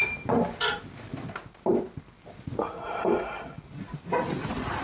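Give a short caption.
Steel plastering trowel and spatula scraping and clinking while gypsum plaster is spread and smoothed along a window reveal.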